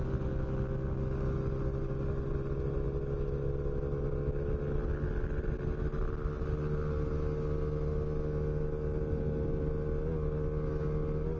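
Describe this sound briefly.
Yamaha Lagenda 110ZR two-stroke engine, bored out to 63 mm, running hard at high speed, its pitch creeping slowly upward as the scooter keeps gaining speed.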